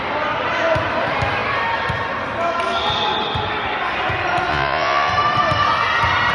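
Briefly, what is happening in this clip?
Volleyball rally in a school gym: sharp slaps of the ball against hands and arms over players' calls and spectator chatter.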